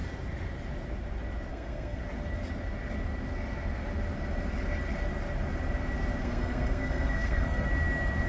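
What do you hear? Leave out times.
Diesel locomotives and freight wagons moving through a station: a deep, steady rumble of engines and rolling wagons.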